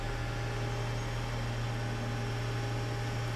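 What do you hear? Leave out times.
Rotator wrecker's diesel engine running steadily.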